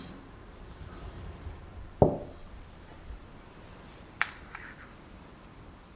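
Granulated sugar poured into a glass mixing bowl, a brief hiss at the start. Then a single dull knock about one and a half seconds in, and a sharp clink of kitchenware with a short ring a couple of seconds later.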